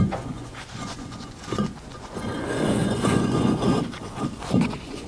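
A firebrick being lifted out, turned and set back into the oven's floor course: quiet scraping and rubbing of brick on brick and mortar, with a few light knocks, the sharpest near the end as it is set down.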